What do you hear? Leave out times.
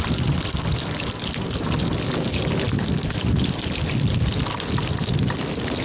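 Snowmelt dripping and trickling from the eaves of a thatched roof: a steady fall of many drops.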